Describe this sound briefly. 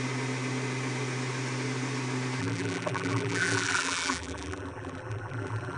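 Electric centrifugal juicer motor running with a steady hum.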